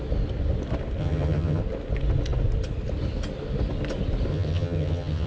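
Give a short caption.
Steady low rumble of a bicycle riding on a paved street, picked up through a camera mounted on the bike, with scattered light rattling clicks.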